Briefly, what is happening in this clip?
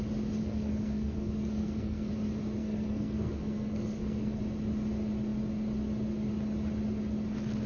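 MAZ 205 articulated city bus running, heard from the passenger cabin: steady engine and road noise with a constant hum.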